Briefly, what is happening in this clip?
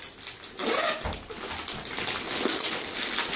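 Plastic packaging and cloth rustling and crinkling as hands sort through packed suit fabrics, in irregular rustles.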